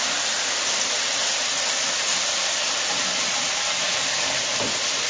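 Steady sizzling hiss of a hot ghee-and-butter tadka with chillies, cumin and ginger, poured from a small pan over spinach and maash daal.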